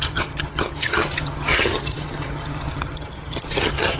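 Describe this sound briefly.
Close-miked eating of braised meat: tearing it apart by hand, biting and chewing, with many small irregular clicks and crackles. A steady low hum sits underneath.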